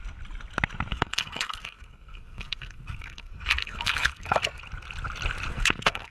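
Pool water splashing and sloshing right at a GoPro strapped to a swimming dog, in irregular clusters of splashes.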